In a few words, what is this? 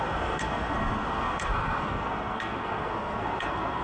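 traffic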